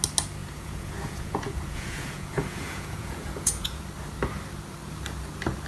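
Small button clicks over a quiet room: a sharp double click, press then release, just after the start and another about three and a half seconds in, with fainter single ticks between.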